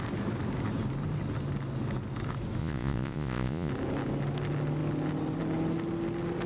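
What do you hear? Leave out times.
SEAT Ibiza Cupra engine and tyre noise heard inside the cabin while driving at speed, the engine note shifting and rising in pitch a few times. Occasional light knocks from the shaking camera mount over the rough road.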